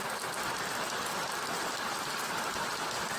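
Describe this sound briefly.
Heavy rain falling on a flooded dirt street, a steady hiss.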